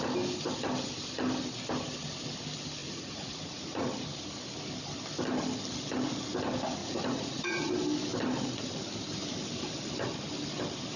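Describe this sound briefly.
Chopped shallots sizzling in oil in a nonstick pot, a steady hiss, while a wooden spatula stirs them with irregular scraping and tapping strokes against the pan.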